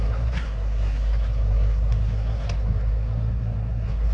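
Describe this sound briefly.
Hyundai excavator's diesel engine running steadily while its bucket crushes and tears apart the house's wooden structure, with timber splintering and several sharp cracks along the way.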